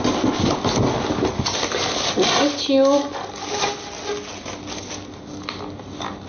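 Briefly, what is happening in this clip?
Plastic wrapping crinkling and rustling as a plastic-wrapped vacuum cleaner tube is lifted from its cardboard box and handled.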